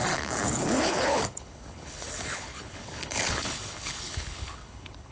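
Tent door zipper pulled open, a loud zip lasting about a second and a half. Fainter handling sounds follow, with one sharp knock about three seconds in.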